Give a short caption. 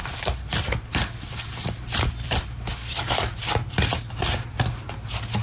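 An oracle card deck being shuffled by hand.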